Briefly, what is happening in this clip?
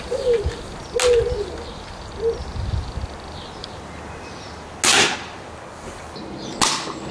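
Break-barrel air rifle being handled and cocked, with scattered clicks and knocks, while a pigeon coos repeatedly in the background.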